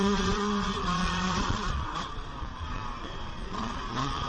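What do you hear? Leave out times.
Yamaha motocross bike's engine revving under racing load, its pitch climbing and dropping again and again through gear changes and throttle chops.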